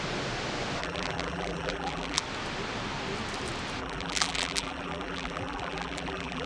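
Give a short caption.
Steady, even rushing outdoor background noise.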